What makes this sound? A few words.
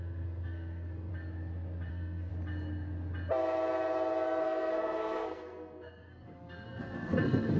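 passenger train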